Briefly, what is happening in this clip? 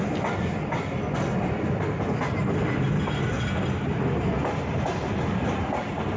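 Passenger coaches of a moving train running over the rails with a steady rumble, the wheels clicking over rail joints at irregular intervals.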